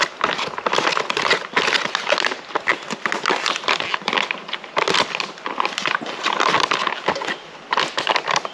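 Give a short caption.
Crinkling and crackling of a Peak Refuel freeze-dried meal pouch being handled, just filled with boiling water to rehydrate the meal.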